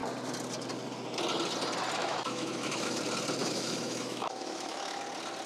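Tractor-driven Woodmaxx MX8600 PTO wood chipper chewing up a leafy limb fed into its hopper, over the steady drone of the compact tractor's engine. The chipping noise rises about one and a half seconds in and lasts about three seconds, ending with a sharp crack, after which the chipper spins on with a steady hum.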